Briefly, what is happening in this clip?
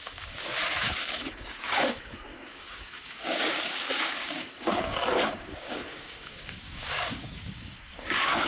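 Wet concrete mix being worked by hand.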